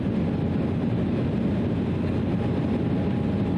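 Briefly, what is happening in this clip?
Steady cabin noise inside an Embraer 190 in flight: the GE CF34-10E turbofans and the airflow past the fuselage make a deep, even drone with a faint steady tone above it.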